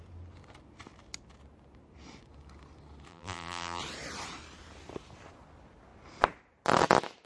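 A Category 1 consumer firework going off: about a second of hissing, a sharp crack a little before six and a half seconds in, then a loud half-second burst of several bangs with crackling.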